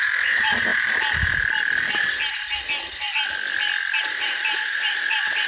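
A chorus of small frogs calling: short calls repeating a few times a second over a steady high trill. A brief low rumble comes about a second in.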